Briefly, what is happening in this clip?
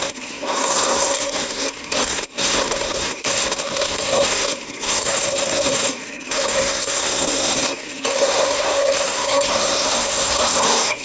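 Gouge cutting a spinning yew bowl blank on a wood lathe.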